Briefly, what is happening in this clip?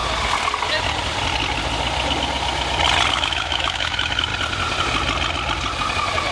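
Mercedes-Benz S63 AMG's twin-turbo V8 running through an HMS aftermarket exhaust, idling with a strong low rumble.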